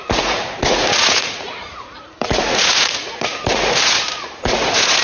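Aerial fireworks bursting overhead: about five sharp bangs spaced irregularly, each followed by a second or so of hissing crackle as the burst burns out.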